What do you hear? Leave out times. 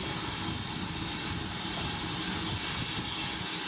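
Steam hissing steadily from a standing GWR 5600 class 0-6-2T tank locomotive, 5643.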